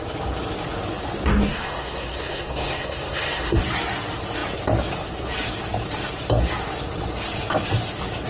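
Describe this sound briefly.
Beef cubes and onions sizzling as they fry in a wok, stirred with a metal slotted spoon that scrapes and knocks against the pan over and over at an uneven pace.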